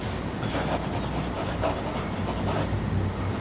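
A fountain pen's broad 1.5 mm nib scratching faintly across paper in a series of short pen strokes, over a low steady hum.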